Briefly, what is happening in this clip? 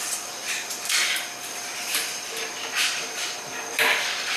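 Hands handling an upturned pine wooden box while pressing felt furniture pads onto its corners: a few short, light knocks and scrapes on the wood.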